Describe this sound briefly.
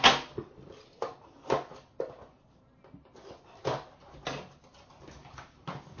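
A sealed hockey-card box being cut open and unpacked by hand: irregular taps, clicks and scrapes of cardboard as the seal is snipped, the sleeve slid off and the inner box lid lifted. A faint steady low hum runs underneath.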